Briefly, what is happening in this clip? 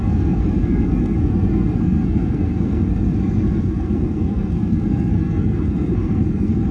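Cabin noise of a Boeing 737-800 decelerating on the runway after touchdown: a steady deep rumble of engines, wheels and airflow, slowly easing off.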